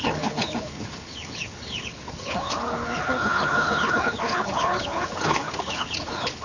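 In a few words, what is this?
chickens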